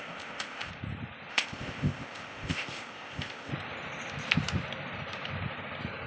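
Hands handling a smartphone and its box packaging: paper and card rustling with scattered light clicks and taps, busier near the end, over a steady hiss.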